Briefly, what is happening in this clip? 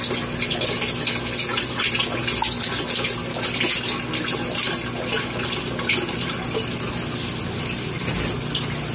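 Scattered clicks and light plastic-and-metal clatter of a caulking gun being handled and loaded with a silicone cartridge, over a steady low hum.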